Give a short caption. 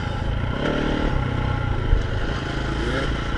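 Dirt bike engine running steadily while riding, with a few sharp knocks from the bike over the trail.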